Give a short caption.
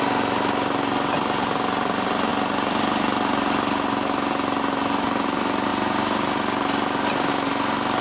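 Miniature railway train in motion on 7¼-inch gauge track: a loud, rapid, unbroken rattle of wheels and coach bodywork, over a steady drone.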